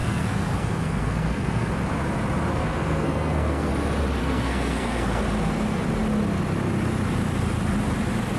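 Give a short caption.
Large diesel coaches running and manoeuvring in street traffic, their engine rumble swelling and fading as they move, with motorcycles passing.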